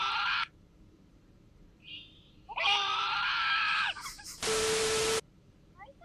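High-pitched screaming in two bursts, the second long and held, then a short burst of hiss with a steady low tone under it about five seconds in.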